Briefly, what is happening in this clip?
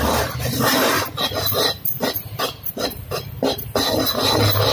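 Steel spoon scraping and stirring dry wheat flour and ghee residue around a metal kadhai: a run of gritty rasping strokes of metal on metal.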